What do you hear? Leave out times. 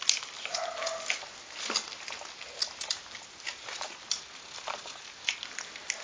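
Puppies suckling at their mother's teats.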